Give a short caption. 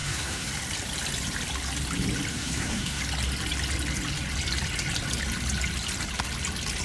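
Water trickling steadily.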